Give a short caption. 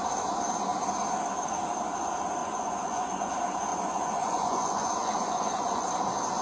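Steady roadside background noise picked up by a police body-worn camera: a constant hum and hiss with a thin, high-pitched steady tone over it, unchanging throughout.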